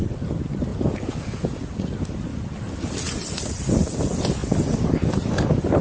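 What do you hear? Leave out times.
Wind buffeting the microphone over water lapping against an inflatable boat's hull.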